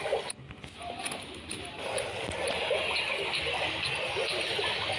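Aquarium water bubbling and trickling, with small pops throughout and one sharp click about two and a half seconds in.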